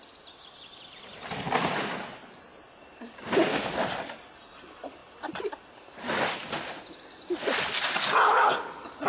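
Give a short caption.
Collie barking repeatedly.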